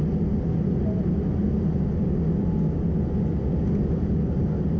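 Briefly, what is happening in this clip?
Steady low hum inside the cabin of a Boeing 787 airliner standing still at the gate, even throughout.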